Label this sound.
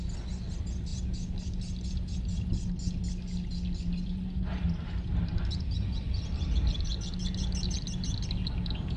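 chirping animals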